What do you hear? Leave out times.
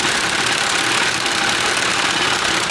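Horse-drawn sickle-bar mower, a Swedish Arvika Verken Viking BV-I, running as it cuts grass.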